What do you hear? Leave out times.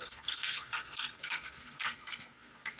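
Mustard seeds and urad dal spluttering in hot oil in a steel kadai.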